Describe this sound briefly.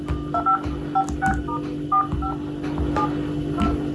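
Touch-tone key beeps from smartphones' in-call keypads as digits are tapped in during calls.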